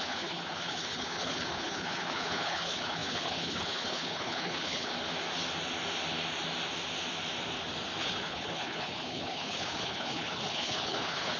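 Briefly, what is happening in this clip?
Twin Garrett TPE331 turboprop engines of a Beech B100 King Air running steadily, both propellers turning.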